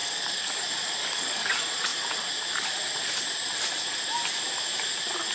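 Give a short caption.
Steady, high-pitched drone of a chorus of insects, with a thin steady tone on top.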